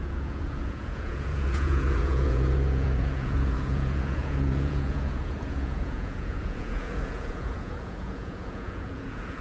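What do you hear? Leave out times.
Road traffic passing.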